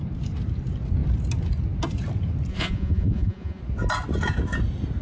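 A utensil clinking and scraping against an Instant Pot's stainless steel inner pot while chicken is stirred in, with a few separate clicks and then a short run of ringing metallic clinks about four seconds in.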